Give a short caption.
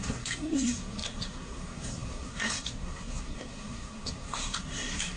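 Scattered clinks and taps of fingers and flatbread against a glass plate and a steel bowl as paratha is torn and picked up by hand.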